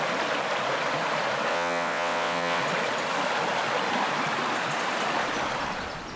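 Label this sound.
stream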